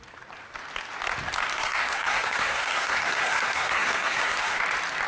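Large audience applauding, a dense patter of many hands clapping that swells about half a second in and holds steady before starting to fade near the end.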